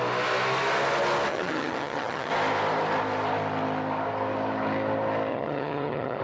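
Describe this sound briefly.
Drag-racing cars launching at full throttle and accelerating down the strip.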